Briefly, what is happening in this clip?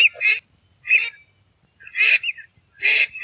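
Lesser whistling ducks calling: short, reedy whistled notes in quick clusters, repeating over and over with brief pauses.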